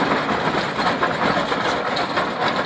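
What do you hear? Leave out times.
1918 Case 20-40 tractor's two-cylinder engine running as the tractor drives off, with a steady mechanical clatter from its gearing and steel lugged wheels, growing slightly fainter as it moves away.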